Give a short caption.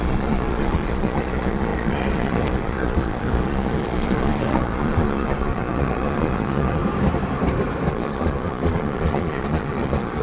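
Vintage 1920s subway train of BMT Standard and D-type Triplex cars running past on the tracks.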